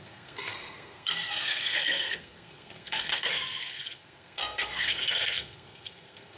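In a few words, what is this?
spatula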